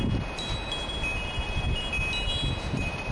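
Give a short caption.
Wind chimes ringing, several clear high tones sounding one after another and held, over wind rumbling on the microphone.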